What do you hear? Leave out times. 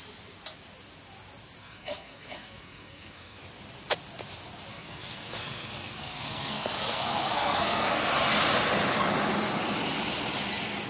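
A steady, high-pitched insect drone.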